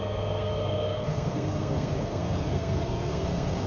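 Compressed-air paint spray gun hissing as it starts spraying, about a second in, over a steady machine hum.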